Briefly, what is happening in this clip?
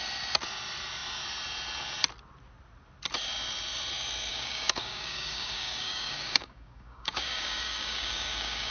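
Autofocus drive racking a Nikon AF Micro-Nikkor 60mm f/2.8 AF-D lens's focus end to end through its screw-drive coupling. The lens's AF drive has been freshly flushed.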